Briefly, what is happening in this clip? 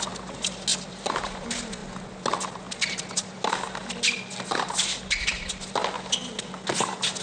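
Tennis ball struck by rackets and bouncing on a hard court.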